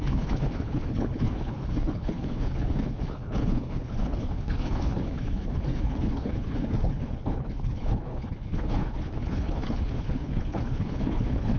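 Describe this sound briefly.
Honda CR500 two-stroke dirt bike engine running as the bike is ridden along a single-track trail.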